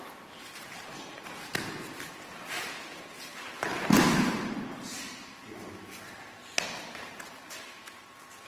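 Thuds, scuffs and knocks of two barefoot karateka grappling in a clinch on foam mats. There are several separate knocks, and the loudest thud comes about halfway through with an echo trailing after it.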